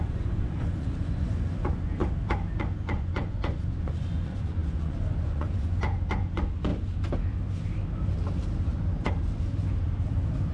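Cleaver chopping braised meat on a thick wooden chopping block: sharp chops in quick runs of several strikes, about four a second, with pauses between runs, over a steady low background rumble.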